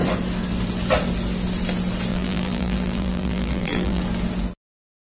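A metal spoon stirring and scraping cooked beef pilau in a pot on the stove, with a steady sizzle underneath. About four seconds in, the spoon clinks sharply against the pot. The sound cuts off abruptly near the end.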